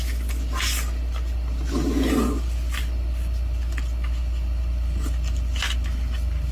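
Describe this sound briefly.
A sheet of paper being folded and creased by hand: soft rustles and light crinkles as fingers slide along and press down the folds, with a sharper crackle now and then, over a steady low hum.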